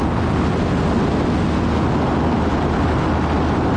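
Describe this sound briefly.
Single-engine piston light plane's engine and propeller running at full takeoff power through liftoff and climb-out: a steady low drone under a loud rush of air.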